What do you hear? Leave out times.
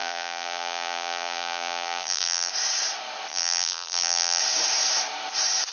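MIG welder crackling through a string of about eight short welds, tacking steel fins onto a knife guard.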